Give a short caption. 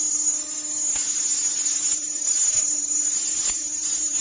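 CNC router spindle with a small end mill milling a slot in aluminum sheet: a steady high-pitched whine over a steady lower hum, with harsher stretches of cutting noise several times as the bit bites into the metal.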